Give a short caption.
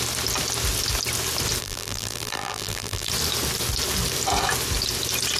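Cornflake-coated avocado slices shallow-frying in canola oil in a cast iron skillet: a steady sizzle with many small crackles and pops.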